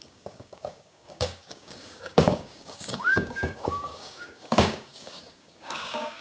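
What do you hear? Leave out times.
Cardboard box being opened by hand: flaps pulled up and knocking against the box.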